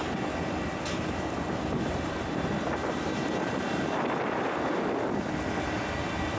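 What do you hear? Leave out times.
Steady drone of a ferry's engines and machinery underway, several constant tones over a rumbling noise, with a few brief whooshing gusts of wind or sea.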